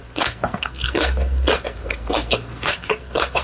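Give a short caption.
Close-miked eating: many crisp crunching bites and chewing of young radish kimchi bibimbap, with a few longer, louder bursts spread through.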